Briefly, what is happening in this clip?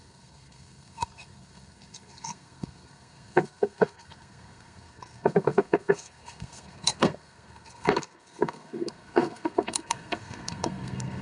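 Scattered clicks and taps of a small screwdriver and the oil filter housing cap being handled while old O-rings are pried off the cap.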